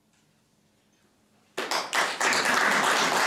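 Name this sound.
applause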